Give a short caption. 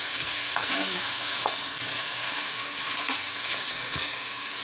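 Raw potato slices deep-frying in hot oil, a steady sizzle, broken by a few sharp knocks.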